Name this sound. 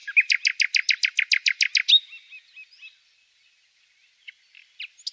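songbird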